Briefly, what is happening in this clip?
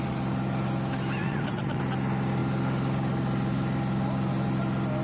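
New Holland 3630 tractor's three-cylinder diesel engine running steadily under load as it pulls a disc harrow through the soil.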